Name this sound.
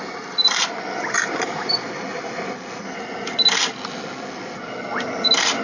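camera shutter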